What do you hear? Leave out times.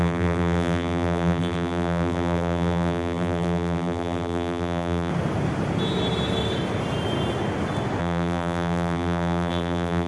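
Steady road traffic noise from cars and motorbikes on the roadway below a pedestrian footbridge, a continuous rush of engines and tyres.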